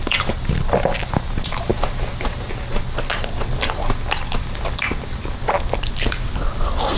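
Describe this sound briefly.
Close-miked chewing of a soft cream-topped doughnut, with many small, irregular mouth clicks.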